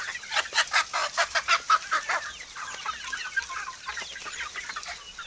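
A large flock of desi chickens clucking and calling, busiest and loudest between about a half and two seconds in, then a quieter chatter.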